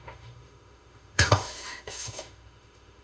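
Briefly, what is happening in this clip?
Stainless-steel ladle clinking against steel bowls while dal is scooped and ladled into a small steel bowl: a few sharp clinks.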